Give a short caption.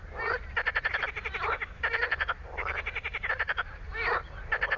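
A chorus of many frogs croaking in shallow reedy water, their rapid pulsed calls overlapping one after another without a break.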